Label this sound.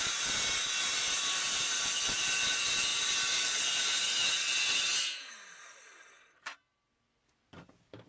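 circular saw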